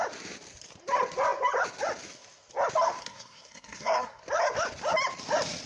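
Dog barking in three quick runs of short barks.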